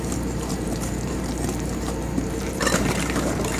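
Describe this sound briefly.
Kitchen baking work in a glass mixing bowl over a steady low hum.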